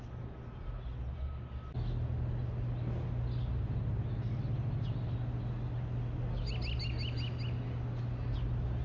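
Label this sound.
bird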